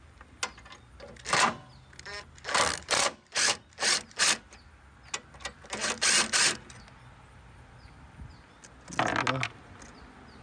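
Hand ratchet on a long socket extension being worked back and forth to loosen a fastener: short bursts of rapid clicking, a few a second, in three groups, with a pause near the end.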